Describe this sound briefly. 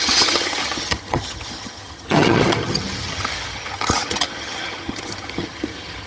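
Light clicks.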